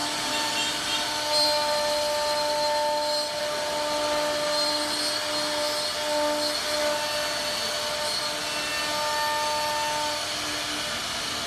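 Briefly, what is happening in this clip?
CNC router spindle carving wood.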